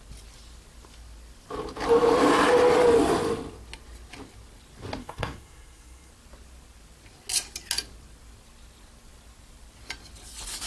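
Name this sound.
sandpaper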